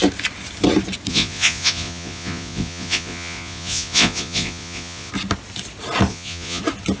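Origami paper rustling and crinkling as fingers fold flaps and press creases into a paper-balloon base, with scattered small crisp clicks, the sharpest about four seconds in.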